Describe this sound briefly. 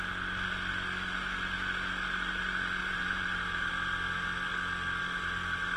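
Top80 paramotor's single-cylinder two-stroke engine and propeller running at a steady cruising throttle in flight: a constant, even buzz that hardly changes in pitch.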